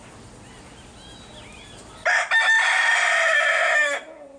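A rooster crowing once, loud and about two seconds long, its final drawn-out note falling in pitch. Faint chirps of small birds come before it.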